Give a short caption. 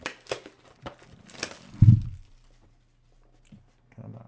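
A cardboard box of 2022 Mosaic trading card packs being torn open and emptied by hand: packaging crinkling and tearing in irregular bursts.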